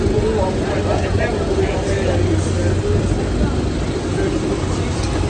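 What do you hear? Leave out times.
Busy outdoor street-market ambience: indistinct chatter of passing people over a steady low rumble.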